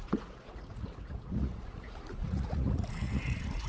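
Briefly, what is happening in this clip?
Wind rumbling on the microphone, with handling noise from a fishing reel being worked during a fish fight.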